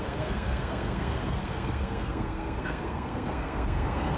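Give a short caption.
Hong Kong double-decker electric tram running along its track: a steady rumble with a faint, slightly rising whine and a couple of sharp knocks.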